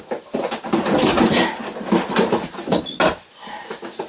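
Handling noises at a wire pigeon cage as a pigeon is taken out: scratchy rustling and light knocks on the wire, with one sharp click about three seconds in.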